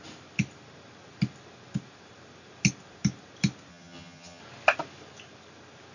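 About eight short, sharp clicks of a computer keyboard at an uneven pace: keystrokes repeatedly undoing the last edits.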